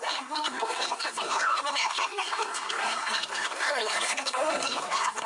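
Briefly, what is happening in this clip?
A crowded poultry yard of chickens, including Dutch white-crested chickens, and helmeted guineafowl, clucking and calling over one another without a break.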